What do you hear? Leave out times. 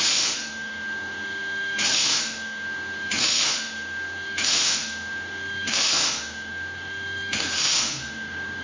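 MIG welder laying a row of short tack welds along the steel edge of an MGB door skin.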